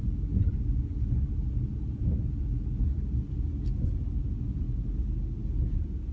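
Steady low rumble of a car engine running.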